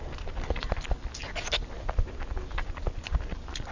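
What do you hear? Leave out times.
Close-miked chewing and wet mouth smacks of someone eating boiled eggs in masala gravy, a quick irregular patter of small clicks, with squishing as fingers break into a sauce-coated egg.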